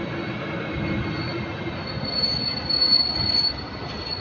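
Freight train of tank wagons behind a Siemens Vectron electric locomotive rolling along a platform track. A high, steady wheel squeal sets in about halfway through over the rolling noise.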